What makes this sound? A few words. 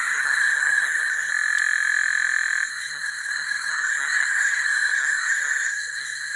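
frogs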